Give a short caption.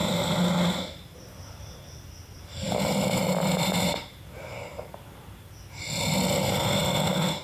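A sleeping man snoring in a steady rhythm.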